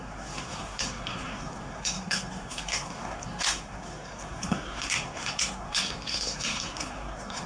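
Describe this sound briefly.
A small foil sachet being handled and worked open in the fingers: faint, scattered crinkles and clicks at irregular intervals.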